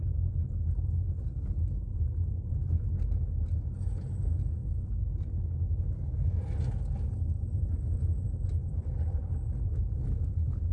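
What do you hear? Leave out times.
Car driving over a cobblestone street, a steady low rumble of the tyres and body on the stones.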